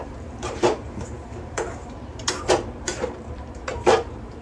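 Steel spoon stirring thick chicken masala in a metal kadhai, clinking and scraping against the pan at irregular intervals.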